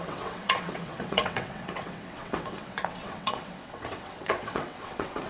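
Wooden spatula stirring thick masala in a pressure-cooker pot, knocking against the pot's metal sides in irregular light clicks.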